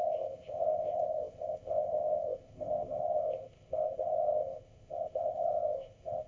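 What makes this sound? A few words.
dove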